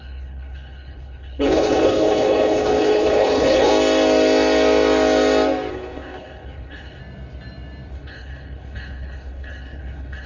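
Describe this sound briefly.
Union Pacific diesel freight locomotive's air horn sounding seven blasts, each a chord of several tones.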